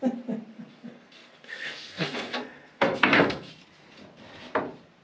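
Plywood boards being handled on a workbench: several wooden knocks and clatters, with a louder clatter about two and a half seconds in.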